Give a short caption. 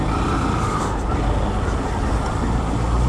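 Motorcycle engine running as it is ridden at low speed through city streets, its note swelling and easing with the throttle.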